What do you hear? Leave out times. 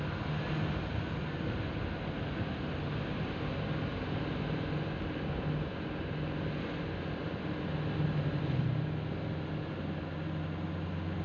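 Heavily laden truck's engine running steadily while driving, heard from inside the cab with road noise; the engine note shifts in pitch a few times as the speed changes.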